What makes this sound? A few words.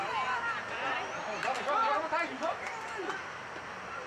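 crowd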